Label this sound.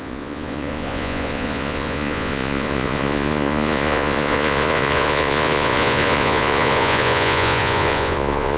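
engine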